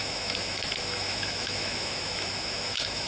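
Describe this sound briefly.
Clicks of a Hahn .45 BB revolver's action being worked by hand.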